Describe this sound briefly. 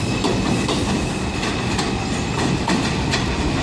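R142 subway train rolling away along the elevated line, its steel wheels clattering over the rail joints with a faint intermittent squeal, fading slowly.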